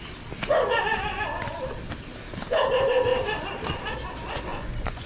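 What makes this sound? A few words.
animal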